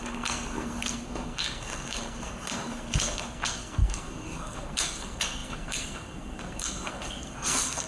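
Cooked lobster shell cracking and crackling as it is pulled apart by hand: a string of sharp, irregular clicks, about one to three a second, with biting and eating sounds near the end.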